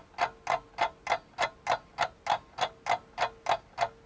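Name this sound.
ticking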